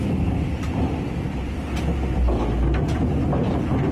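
Loaded cargo truck's diesel engine running low and steady as the truck creeps onto a ferry's steel loading ramp, with a few sharp clanks spaced about a second apart.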